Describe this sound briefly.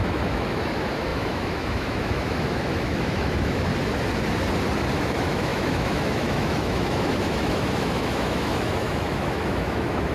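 Ocean surf washing up a sandy beach close by: a steady, continuous wash of small breaking waves and foam running up the shore.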